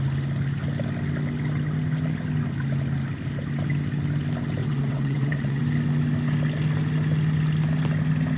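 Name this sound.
waterfall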